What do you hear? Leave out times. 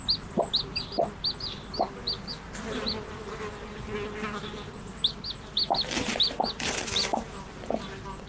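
Brahma mother hen clucking to her newly hatched chicks in runs of short, rapid clucks, while the chicks peep in short high chirps.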